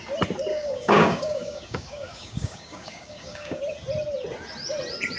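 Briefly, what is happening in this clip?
Several birds chirping and calling in repeated short phrases at different pitches.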